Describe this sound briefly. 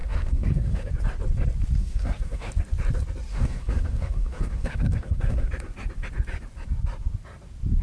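Siberian husky digging in loose soil, its paws scraping the earth in quick irregular strokes while it pants and snuffles with its nose in the hole.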